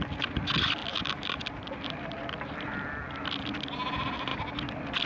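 Sheep bleating: a few short wavering calls about two and a half seconds in and again about a second later, over scattered clicks and steady road noise.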